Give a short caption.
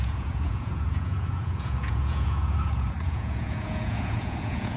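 Steady low rumble of highway traffic.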